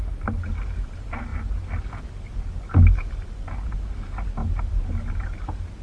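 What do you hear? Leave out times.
Hobie Revolution 16 kayak moving over flat water.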